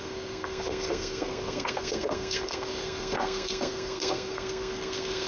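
Small scattered clicks and rustles of hands handling an electrical cord and its plug, over a faint steady hum.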